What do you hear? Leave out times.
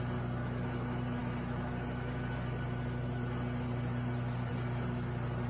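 Walk-behind gasoline lawn mower engine running steadily while mowing, a constant even hum with no change in pitch.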